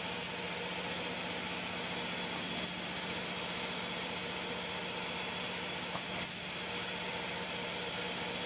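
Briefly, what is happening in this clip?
Automatic wood-door spray-painting machine at work: a steady hiss of its air-atomising spray guns over a steady machine hum.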